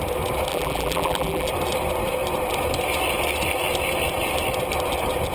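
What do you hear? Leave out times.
Steady rush of wind and road noise on a bicycle-mounted GoPro moving at race speed in a pack of riders.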